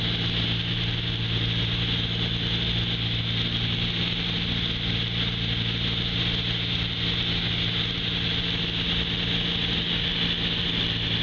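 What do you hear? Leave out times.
Bellanca Super Viking's single piston engine and propeller running steadily, a constant drone with a rush of air, heard inside the cabin.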